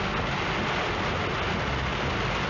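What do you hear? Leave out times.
Torrential rain beating down on a moving car, with the rush of driving on a flooded road.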